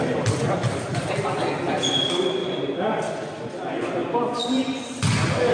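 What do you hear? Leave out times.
A sepak takraw ball being kicked back and forth in a rally, a run of sharp smacks echoing around a large hall, with players shouting.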